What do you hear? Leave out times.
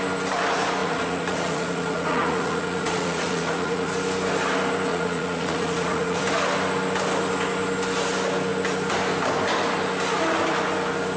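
Steady hum of cheese-processing machinery.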